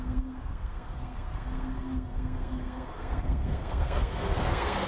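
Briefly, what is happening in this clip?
A diesel multiple unit approaching and running past.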